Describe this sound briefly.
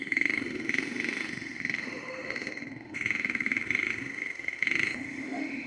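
Small motorcycles riding through a flooded street, their engines running and tyres splashing through the water.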